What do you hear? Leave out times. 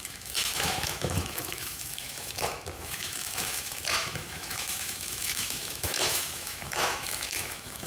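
Slime being squeezed and mixed by hand with foam beads and other add-ins.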